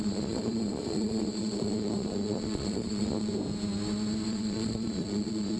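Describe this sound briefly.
Dead Cat 450 quadcopter's motors and propellers running with a steady, even-pitched hum, heard from the camera on board.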